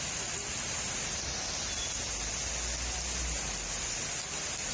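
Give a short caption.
Heavy rain falling steadily onto wet paving and parked vehicles, a continuous even hiss.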